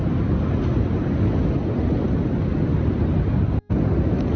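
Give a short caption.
Windstorm gusting hard against a tent, heard from inside as a loud, steady rumble of wind buffeting the microphone.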